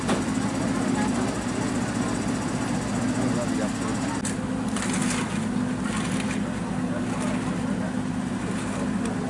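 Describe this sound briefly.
A vehicle engine idling steadily.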